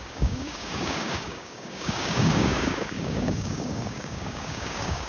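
Small sea waves washing onto a pebble shore, mixed with wind buffeting the microphone; one wash swells loudest about halfway through.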